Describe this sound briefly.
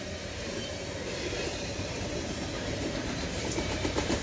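Double-stack container freight cars rolling steadily past: a continuous rumble of steel wheels on rail, with a repeating rhythm of wheel sets crossing rail joints.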